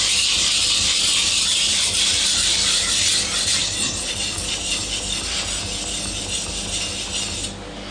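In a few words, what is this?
knife sharpening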